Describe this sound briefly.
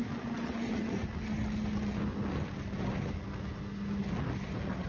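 Sport motorcycle engine running at a steady cruise, its note rising and falling a little as the throttle changes.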